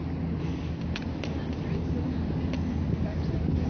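Outdoor harbourside ambience: a steady low hum with a few faint clicks.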